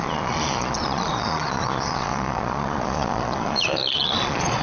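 Outdoor ambience: a steady background hiss with small birds chirping, faintly at first and then a quick run of brighter, gliding chirps near the end.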